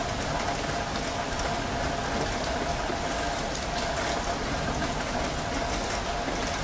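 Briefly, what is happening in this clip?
Steady rain falling, an even hiss with a faint steady hum beneath it.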